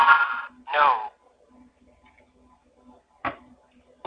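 The Lego Mindstorms EV3 brick's speaker playing its recorded voice sound saying "No", the output of the switch block's false case, preceded by a short steady-toned sound at the start.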